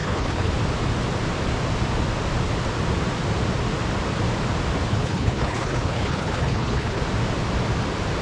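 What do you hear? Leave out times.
Waterfall: water falling and rushing steadily, an even, unbroken noise from deep to high pitches.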